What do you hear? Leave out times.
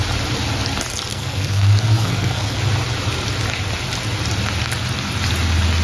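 Masala-coated okra deep-frying in very hot oil: a steady, busy sizzle with fine crackles and pops that grows as more pieces go into the pan, with a low hum underneath.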